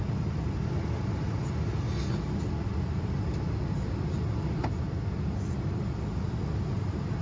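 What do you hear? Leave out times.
Cabin noise of a Boeing 787-10 at takeoff: a loud, steady low rumble of engines and airflow that carries through liftoff into the initial climb.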